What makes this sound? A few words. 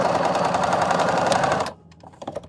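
sewing machine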